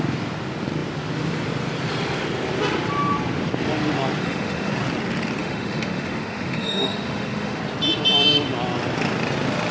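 Busy street traffic, with motorcycles and tricycles running past. A short, high-pitched horn beep sounds about eight seconds in.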